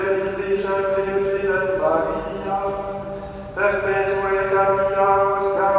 Inside the church - a priest prayer at the Mother Gods Procession day.
Project - Klangraum Our - topographic field recordings, sound objects and social ambiences